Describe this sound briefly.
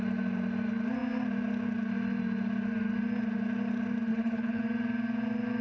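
DJI Phantom 2 quadcopter's motors and propellers humming steadily in flight, heard from the camera mounted on the drone.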